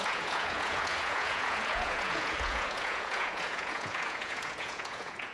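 Audience applauding steadily in a large room, a little softer near the end.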